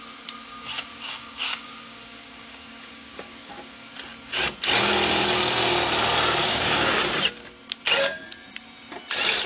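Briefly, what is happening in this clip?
Cordless drill boring a hole through an aluminum tube wall in two runs.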